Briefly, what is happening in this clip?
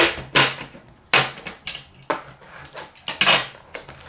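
Irregular clicks, knocks and rustles of hands opening and handling hockey card packaging: a box being shaken and unsealed, and a black metal tin and its inner card case being set down and opened on a glass counter.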